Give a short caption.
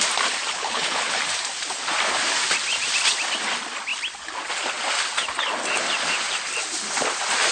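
Dense bamboo and undergrowth rustling and snapping as elephants push through a thicket.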